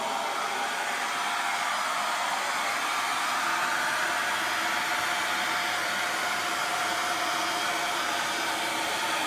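Two Kitfort upright vacuum cleaners, KT-535 and KT-509, running side by side: a steady motor whine and a rush of air.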